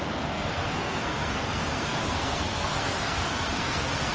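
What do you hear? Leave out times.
Waterfall: a steady, even rush of falling water that grows slightly louder over the stretch.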